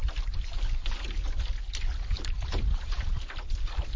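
Wind buffeting the microphone with a steady low rumble, over small waves lapping and splashing against a light canoe's hull on a choppy lake.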